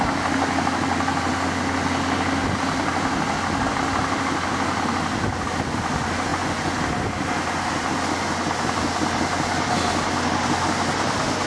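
Diesel engines of two tracked excavators and a crawler dozer running steadily at work, a continuous low drone, with blustery wind crackling on the microphone.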